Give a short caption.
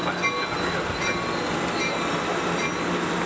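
Amtrak Pacific Surfliner bi-level passenger cars rolling past at close range, with a steady rumble and low hum.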